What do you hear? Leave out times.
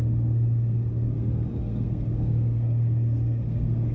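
Cabin noise of a McDonnell Douglas MD-82 on the ground after landing: its rear-mounted Pratt & Whitney JT8D turbofans running with a loud, steady low hum, heard from inside the cabin near the tail.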